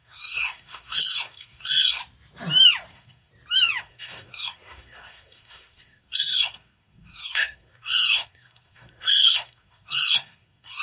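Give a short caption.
Newborn kitten mewing.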